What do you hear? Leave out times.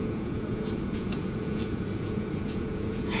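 Steady low hum inside a 789-series electric limited express car standing still at a platform.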